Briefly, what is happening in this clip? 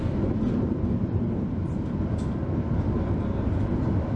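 Passenger train coach in motion, heard from inside the carriage: a steady rumble of wheels on the rails and the running coach.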